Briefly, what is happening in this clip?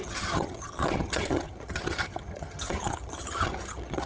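Close-miked crunching of powdery ice frost: a spoon scraping and scooping frost in a plastic tub and the frost being bitten and chewed, a dense run of small crackles and crunches.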